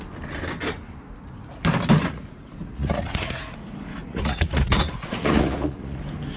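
Knocks and scrapes of a Stihl BR 500 backpack leaf blower being lifted and set down on a van's cargo floor among other tools; the loudest knock comes about one and a half seconds in, with a cluster of further knocks later.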